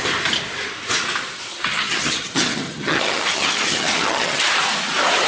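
Footsteps crunching and scuffing on loose rock and rubble, irregular steps with rustling, growing steadier about halfway through.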